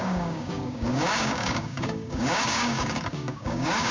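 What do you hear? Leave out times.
A car engine revving sound, its pitch sweeping up and falling back several times in quick succession.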